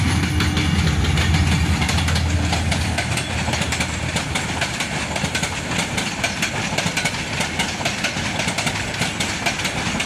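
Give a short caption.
A diesel-electric locomotive passes close by with its engine running.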